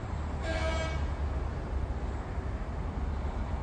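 Short single horn blast, about half a second long, from a Romanian LE 060 EA electric locomotive (EA 298), over a steady low rumble of the train.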